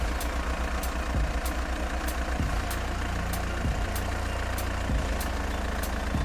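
Steady low idling engine-like drone, with a regular beat of light ticks about every half second and deeper thumps a little over once a second.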